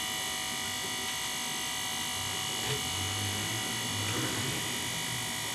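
A steady electrical hum with a high whine running throughout, and a faint low rumble for a couple of seconds around the middle.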